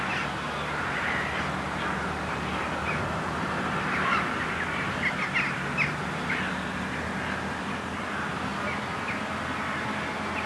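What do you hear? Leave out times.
Many birds calling repeatedly over the low, steady drone of a John Deere tractor's diesel engine as it tows a loaded slurry tanker.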